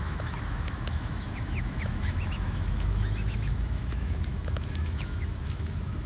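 Mute swan cygnets peeping: short, high chirps scattered through, over a steady low background rumble.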